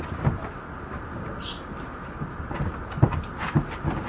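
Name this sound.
puppy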